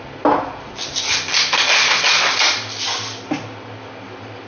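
Hand-twisted wooden seasoning mill grinding salt and pepper, a quick run of crackling clicks lasting about two seconds. A sharp knock comes about half a second in and a lighter one near the end.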